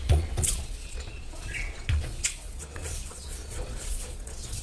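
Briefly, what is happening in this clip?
Close-up wet chewing and mouth smacks from a mouthful of rice, with the squish of fingers mixing rice into gravy by hand.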